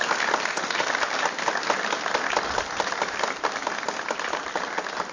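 Small audience applauding with many hands clapping, the clapping thinning out near the end.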